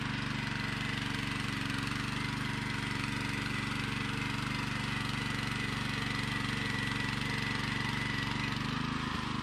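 Engine of a Búfalo walk-behind tiller (motocultivador) running steadily under load as its tines churn the soil. Its note drops just before the end as the engine slows.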